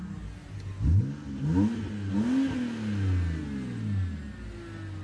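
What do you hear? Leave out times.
BMW 325i's N52 straight-six engine revved in a series of about six quick throttle blips, each rising and falling in pitch.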